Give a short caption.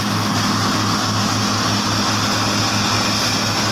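Heavy diesel engines running steadily.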